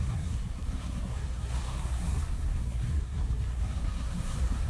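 Strong wind buffeting the microphone, a steady low rumble, with small waves washing over the shoreline rocks.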